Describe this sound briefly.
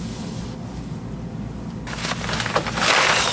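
Plastic vapor-barrier sheeting and a disposable coverall crinkling and rustling as someone crawls and shifts over them.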